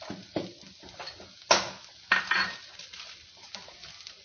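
A steel spoon scraping and knocking against a metal kadhai while mixing spice powder into mashed potato filling, a few irregular knocks with the loudest about two seconds in, then lighter scrapes.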